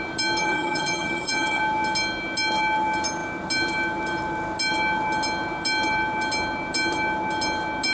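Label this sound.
crossing bell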